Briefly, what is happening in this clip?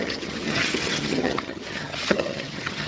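Norco Sight full-suspension mountain bike riding down a dirt trail, heard through an action camera's microphone: a continuous rush of wind and tyre noise with rattling and clatter from the bike over rough ground.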